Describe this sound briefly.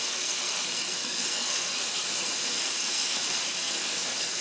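Steady loud hiss and rush of machinery in a large factory hall.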